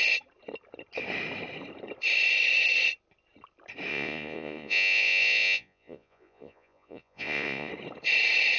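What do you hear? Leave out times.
A diver breathing through a surface-supplied dive helmet, heard over the helmet's radio.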